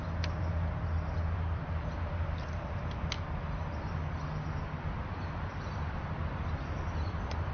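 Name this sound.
ambience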